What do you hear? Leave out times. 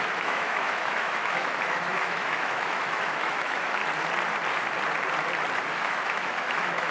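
Audience applauding, a dense, steady clapping.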